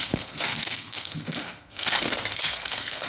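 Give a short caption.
Sheet of parchment paper crinkling and rustling in irregular fits and starts as hands fold and crease it around an upturned glass to shape a muffin liner, with a few short pauses.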